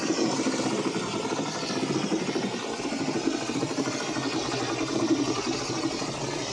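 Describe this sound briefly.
Stucco hand hopper gun spraying an acrylic dash finish coat onto a wall.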